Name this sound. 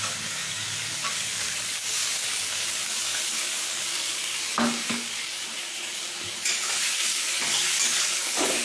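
frying pan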